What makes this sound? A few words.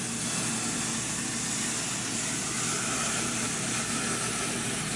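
trim saw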